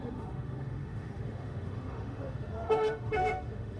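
Two short vehicle-horn toots about three seconds in, over the steady background hubbub of a crowded outdoor market.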